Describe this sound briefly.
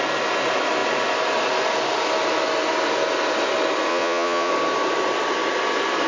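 Cooling fans of a water-cooled PC in a Compaq server case running loud.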